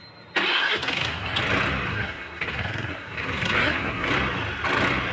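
Hero Pleasure scooter's single-cylinder engine starting about half a second in, then running with its level rising and falling a few times as the rear wheel spins. There is no squeal from the rear drum brake: the wheel runs free now that the rust has been sanded off the drum.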